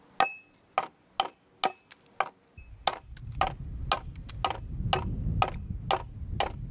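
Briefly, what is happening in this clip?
Broad axe hewing the side of a short log.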